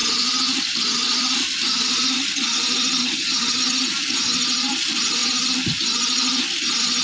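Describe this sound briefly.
Multi-spindle Amber charkha spinning machine running, a steady rhythmic whirring clatter of its rollers and spindles.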